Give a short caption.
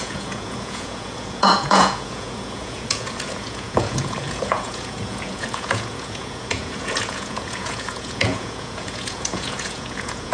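A wooden spatula stirring bamboo-shoot soup in a cooking pot, with scattered knocks and scrapes against the pot.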